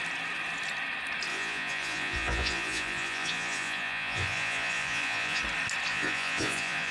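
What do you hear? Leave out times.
Tap water running steadily into a bathroom sink, with a few light clicks over it.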